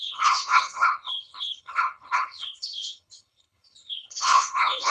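Baby macaque giving short, squeaky, chirping cries in quick runs: three bursts, with a brief silence a little after the middle.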